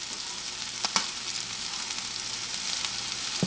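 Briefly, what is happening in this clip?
Chicken strips, onions and bell peppers sizzling in a stainless steel skillet, stirred with metal tongs that clack against the pan several times.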